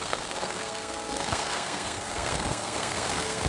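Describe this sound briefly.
Heavy typhoon rain pouring and spattering on hard surfaces, a steady loud hiss.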